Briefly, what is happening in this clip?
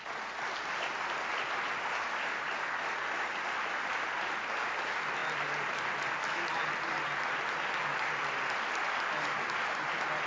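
Audience applauding steadily.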